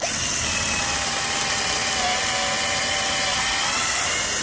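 Two 18 V MacAllister cordless drills running together, boring holes with long twist bits into wooden gate posts: a steady, loud motor whine with the grind of the bits cutting. It starts and stops abruptly.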